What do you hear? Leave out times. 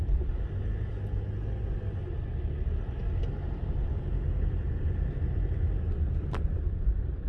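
Steady low rumble heard inside a moving car: engine and tyres on a wet road.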